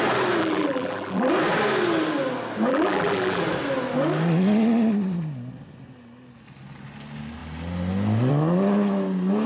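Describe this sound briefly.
Porsche 911 GT3 RS flat-six with a loud Cup exhaust, accelerating hard with its revs climbing and dropping sharply at each upshift, again and again.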